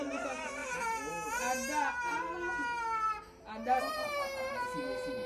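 A small child crying in long, high wails, breaking off briefly about three seconds in.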